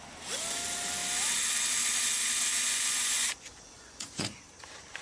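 Cordless Bosch drill spinning up with a rising whine and then running steadily with a loud grinding hiss for about three seconds against a masonry joint, then cutting off suddenly. A single sharp knock follows about a second later.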